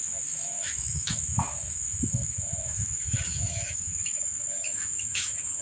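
A steady, high-pitched chorus of crickets or similar insects, with a soft low note repeating about every half second and some low rumble underneath.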